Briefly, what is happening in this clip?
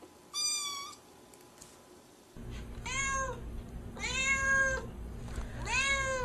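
Domestic cats meowing. First several overlapping meows of different pitches.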